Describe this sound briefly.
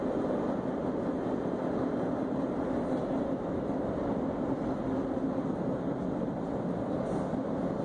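Vintage R1/R9 subway car running on the line, heard from inside the car: loud, steady rumble of wheels and running gear with a steady hum.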